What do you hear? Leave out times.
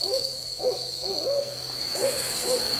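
An owl hooting: two rhythmic phrases of about four hoots each, the last hoot of each phrase drawn out. A steady high-pitched whine runs underneath.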